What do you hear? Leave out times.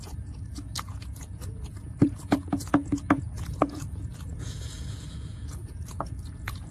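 Close-up eating sounds: metal spoons scraping and tapping on a paper-wrapped heap of ketoprak, with chewing and many short sharp clicks.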